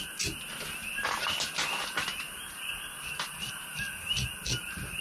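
A knife working into a whole barracuda on a plastic folding table, making a string of short knocks and scrapes. Behind it runs a steady, evenly repeating chorus of chirping night animals.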